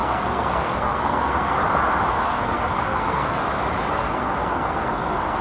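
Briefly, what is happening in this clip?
Steady outdoor background noise.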